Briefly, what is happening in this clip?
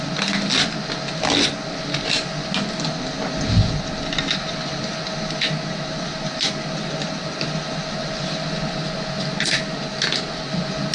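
Hand work on 3D-printed plastic parts.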